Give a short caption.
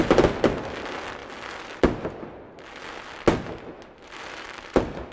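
Fireworks going off.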